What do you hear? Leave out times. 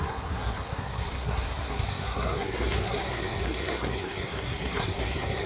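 Farm tractor engines running steadily at low speed, a red Farmall and the sled's tow tractor among them.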